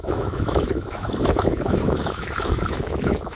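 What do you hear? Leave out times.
Water splashing unevenly around the legs of a German Shepherd wading through shallow water, over wind noise on the microphone.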